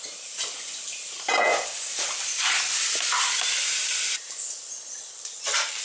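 Caruru (amaranth greens) and egg omelette sizzling steadily in a frying pan on a wood-fired stove, with a clank about a second in. Near the end, a spoon scrapes the pan a few times as the omelette is scooped out.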